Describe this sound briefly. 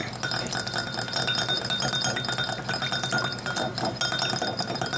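Metal mini whisk beating rapidly against the inside of a small glass bowl, a fast, continuous run of light clinks with a faint glassy ring, as oil is whisked into vinegar to emulsify it.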